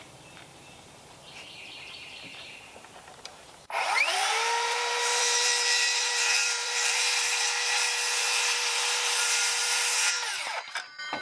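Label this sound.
circular saw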